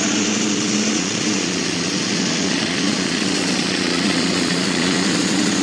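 Light super stock pulling tractor's engine running hard under load as it drags the weight sled, a steady, loud drone with a high whine over it.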